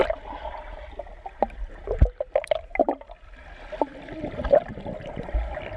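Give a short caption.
Pool water heard through an action camera held under the surface: muffled gurgling and bubbling, with scattered sharp clicks and knocks as a swimmer moves beside it.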